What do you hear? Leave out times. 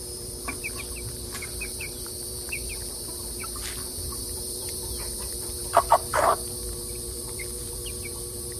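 Silkie chickens clucking in short, scattered calls while feeding.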